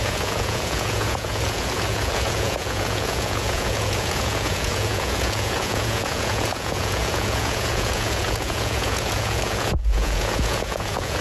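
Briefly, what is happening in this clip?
Steady rain falling, an even hiss of many drops.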